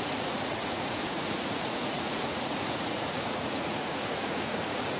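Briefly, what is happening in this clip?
A rain-swollen mountain waterfall cascading over boulders.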